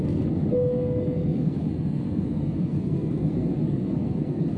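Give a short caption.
Steady cabin noise of a jet airliner in flight: a constant low rumble of the engines and rushing air.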